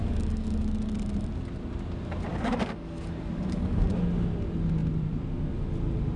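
BMW E46 M3's S54 straight-six heard from inside the cabin on track. The engine eases off, and after a sudden break about two and a half seconds in it picks up and pulls again. Tyre and road noise from the wet surface runs underneath.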